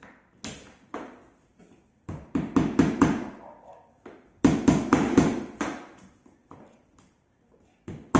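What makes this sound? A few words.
mallet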